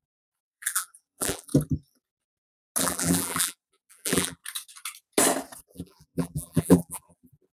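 A cardboard carton being unsealed: its packing tape and plastic wrap are slit and torn, and the flaps are pulled open. The sound is a series of short scraping and rustling noises with silent gaps between them, the longest lasting about a second.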